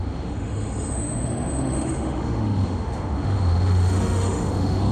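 Steady low mechanical rumble, like a motor or passing road traffic, swelling louder a little past the middle.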